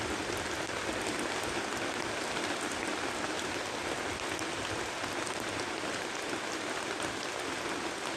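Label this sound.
rain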